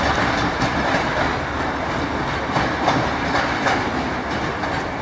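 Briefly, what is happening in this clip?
Diesel-hauled passenger train pulling away.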